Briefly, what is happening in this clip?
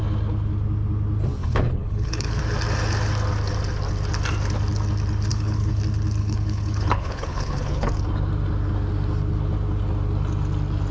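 Tow truck's engine running steadily at low revs as the truck creeps in close to a car.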